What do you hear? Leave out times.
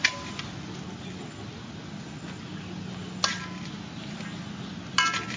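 Metal spatula clanking against a wok a few times, each strike sharp and ringing, as stir-fried noodles are tossed, over a steady hiss of frying.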